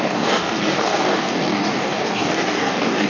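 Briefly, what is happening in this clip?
Several two-stroke motorcycles, Kawasaki 750 H2 triples among them, idling together in a steady mixed engine sound.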